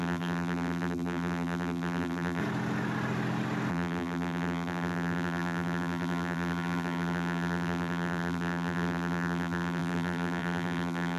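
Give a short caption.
Sonalika DI-50 RX tractor's diesel engine running steadily under load, heard from the driver's seat as the tractor pulls through deep wet mud.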